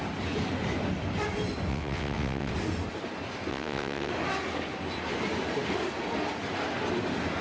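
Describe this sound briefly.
Long freight train of covered grain hopper cars rolling past close by: a steady rumble and clickety-clack of steel wheels on the rails.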